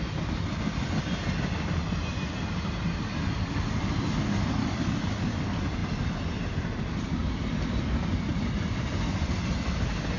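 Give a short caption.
Double-stack container well cars of a CSX intermodal freight train rolling past: a loud, steady rumble of steel wheels on the rails.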